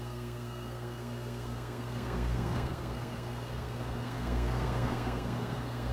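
Electric pump running: a steady mechanical hum with a low pulse that swells about every two seconds.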